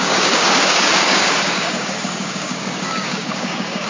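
Small sea waves washing up onto a shelly sand beach. One wash swells about half a second in and eases off after a second or so.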